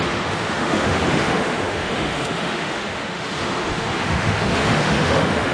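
Sea surf washing steadily on a pebble beach, with wind buffeting the microphone.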